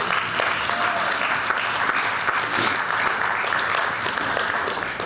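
Church congregation applauding, many hands clapping together; it starts abruptly and dies away near the end.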